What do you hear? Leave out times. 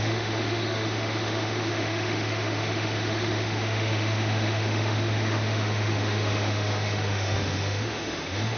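Hydraulic drive of a Presse Bull Genius scrap-car press running under load as it compacts a car body.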